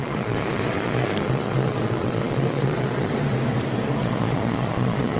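Steady low hum of a running motor: the compressor filling the PCP air rifle's air reservoir.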